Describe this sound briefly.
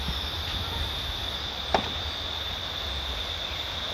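Insects droning in the forest: one steady high note held throughout, over a low rumble.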